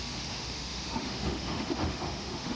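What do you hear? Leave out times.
Hyundai 215 hydraulic excavator's diesel engine running steadily while it works.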